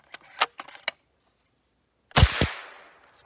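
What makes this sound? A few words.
air rifle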